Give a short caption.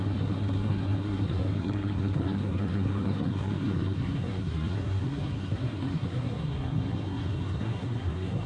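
Motorcycle engine running steadily while riding.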